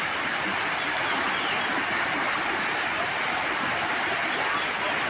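Steady rush of fast-flowing water in a narrow concrete irrigation channel.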